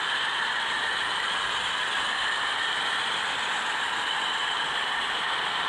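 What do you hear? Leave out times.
HO-scale model freight train, a long string of coal hopper cars behind diesel locomotives, rolling past on the layout's track with a steady mechanical clatter of small wheels on rail.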